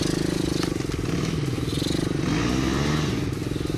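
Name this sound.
motorcycle engine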